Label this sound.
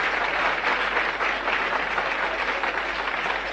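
audience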